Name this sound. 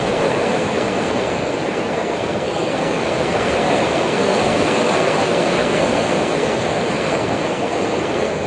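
RC plane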